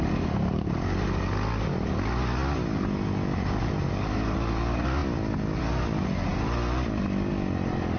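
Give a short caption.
Yamaha YFZ450R quad's single-cylinder four-stroke engine heard from on board, loud and revving up and down continually as the throttle is worked over a rough trail.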